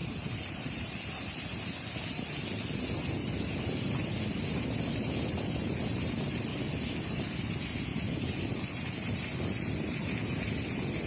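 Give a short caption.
Heavy tropical rain pouring down in a loud, steady hiss.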